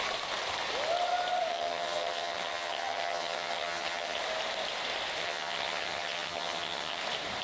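Audience applauding steadily: a dense spread of hand claps, with a few faint voices calling out from the crowd.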